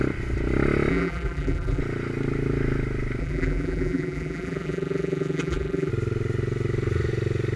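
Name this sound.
pit bike engine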